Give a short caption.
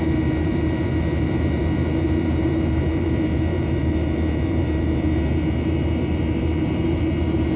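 Jet airliner cabin noise in flight.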